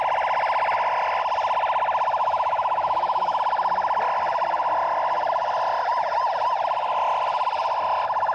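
Emergency-vehicle siren sounding a loud, fast-pulsing tone that holds a steady pitch, then cutting off abruptly near the end.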